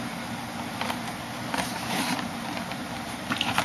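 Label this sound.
handling noise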